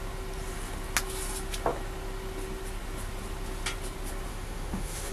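Steady electrical hum of TIG-welding equipment, with a few light clicks and taps of metal being handled and one sharper knock near the end.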